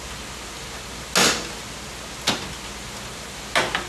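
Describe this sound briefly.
Plastic top vent cover of an over-the-range microwave clicking as it is pressed and snapped into place: a handful of separate sharp clicks.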